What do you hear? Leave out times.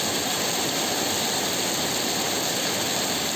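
Heavy rain pouring steadily onto the sea, a dense, even hiss that never lets up.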